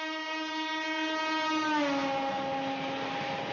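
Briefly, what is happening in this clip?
WAP-7 electric locomotive horn sounding one long blast as the Jan Shatabdi Express comes through.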